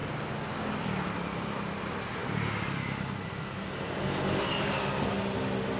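Road traffic noise: motor vehicles running past, with a steady low engine hum.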